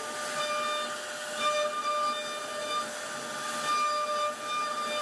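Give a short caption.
CNC router spindle carving a wooden door panel: a steady high whine with a hiss from the bit cutting the wood, rising and dipping slightly in loudness as it works.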